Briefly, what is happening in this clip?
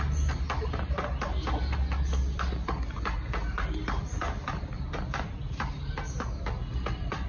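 Chickens pecking feed from a red plastic pan feeder: a fast, irregular run of sharp beak taps on the tray and the ground.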